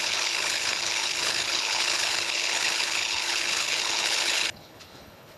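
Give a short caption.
Biax power scraper running steadily as it cuts a rough crisscross scrape pattern into the planer's cross-slide casting, a dense scraping noise over a constant hum.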